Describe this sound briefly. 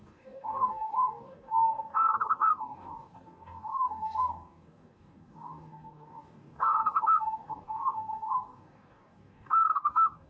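Zebra dove (perkutut) cooing.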